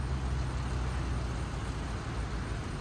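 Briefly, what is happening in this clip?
Cars and police SUVs driving past one after another: a steady sound of engines and tyres on the road.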